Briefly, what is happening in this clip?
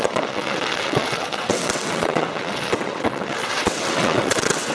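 Zena Event 3 consumer fireworks cake firing.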